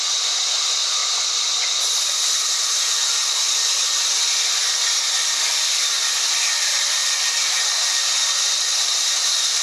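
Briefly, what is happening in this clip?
Sawmill band saw ripping lengthwise through a long mahogany plank, a loud, steady, high-pitched noise of blade in wood that runs without a break.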